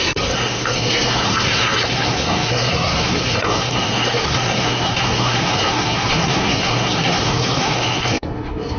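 Bathroom tap running steadily into a ceramic sink while hands are washed and rubbed under the stream, with small splashes. The running water cuts off suddenly near the end.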